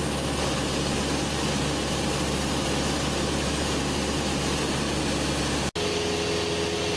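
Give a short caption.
Cessna 172's piston engine and propeller droning steadily, heard inside the cabin.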